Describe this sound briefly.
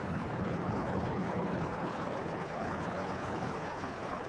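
Motor vehicle engine running, its low hum rising and falling in pitch, over steady outdoor road noise.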